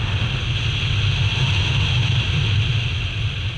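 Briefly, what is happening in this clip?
Airflow rushing over a GoPro microphone on a paraglider in flight.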